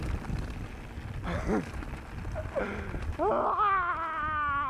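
Wind rush and low trail rumble from a mountain bike descending fast on a dirt trail. From about three and a half seconds in, a sustained wavering pitched whine joins it, preceded by a couple of brief squeaky glides.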